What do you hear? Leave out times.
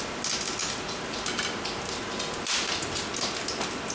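Metal fork stirring and scraping a thick raw egg, grated cheese and ham mixture in a glass bowl: irregular clinks and scrapes of fork on glass with soft wet squishing.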